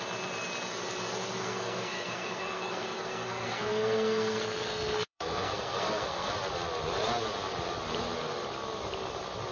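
Brushless electric motor and 14x6 propeller of a radio-controlled aerobatic plane in flight: a steady whine that rises in pitch and gets louder about three and a half seconds in. The sound cuts out for a moment about halfway, and afterwards the pitch wavers up and down.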